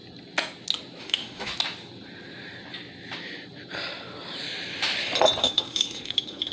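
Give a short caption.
Mouth sounds close to the microphone.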